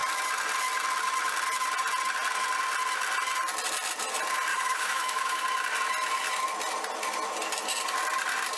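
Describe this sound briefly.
A vertical bandsaw cutting a slot into the flattened steel head of a bolt: a steady rasping of the blade through the metal over a steady whine.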